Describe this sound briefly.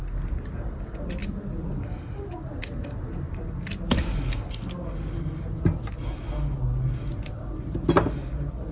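Scattered small, sharp clicks and ticks of fine metal tweezers against the opened Apple Watch's case and display flex connectors, over a steady low hum.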